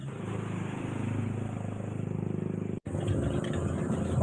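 A motor vehicle engine running steadily with a low, pulsing hum. It drops out for an instant about three seconds in, then the hum carries on.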